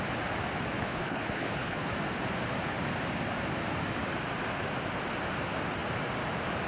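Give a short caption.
Murchison Falls on the Victoria Nile: white water churning over rocks in a steady, unbroken rush.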